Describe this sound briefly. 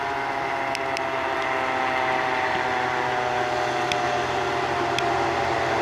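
2008 HME Ahrens-Fox fire engine approaching on a wet road: a steady drone made of many tones that slowly falls in pitch, with scattered sharp clicks.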